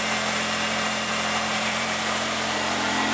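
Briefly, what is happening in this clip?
Small band sawmill running and cutting through a log.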